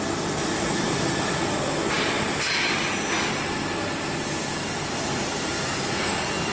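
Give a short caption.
Hartford 2060 vertical machining centre running, a steady mechanical noise of its spindle and axis drives.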